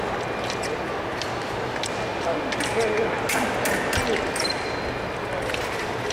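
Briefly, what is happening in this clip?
Foil bout on a fencing piste: scattered sharp clicks and thumps of footwork and blade contact over a steady background of arena chatter.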